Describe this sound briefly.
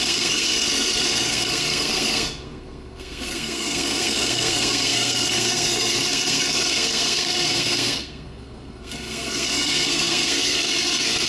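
A turning tool cutting rough-sawn walnut spinning on a Powermatic lathe.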